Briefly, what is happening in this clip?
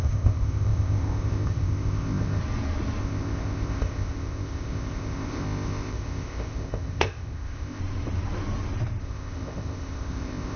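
Off-road vehicle's engine and drivetrain running steadily with a deep low rumble on a trail drive.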